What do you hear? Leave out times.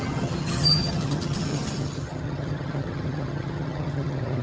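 Bombardier MultiLevel commuter coaches of an exo train rolling past the platform: a steady rumble of wheels on the rails.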